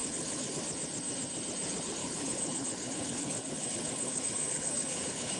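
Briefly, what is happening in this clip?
A helicopter's turbine engine and rotor running steadily on the ground, loud and unbroken, with a thin high whine throughout.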